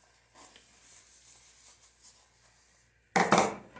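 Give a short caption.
Dishes being washed by hand in a kitchen sink.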